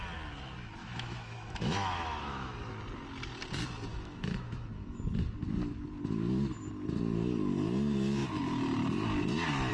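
Dirt bike engine revving up and down in repeated surges, its pitch rising and falling several times, loudest in the second half.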